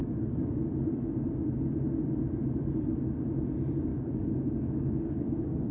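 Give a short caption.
Steady low rumble of jet engines and airflow inside a jet airliner's cabin in flight, heard from a window seat over the wing.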